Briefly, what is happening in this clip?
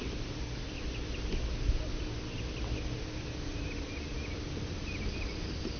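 Steady low rumble of a kayak sitting on the water, with a faint steady hum.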